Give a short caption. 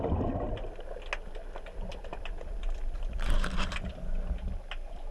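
Underwater sound picked up through a camera housing: muffled gurgling and rushing of water and divers' scuba bubbles, swelling and easing in waves.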